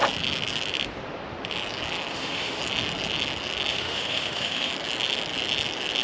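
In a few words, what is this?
fishing reel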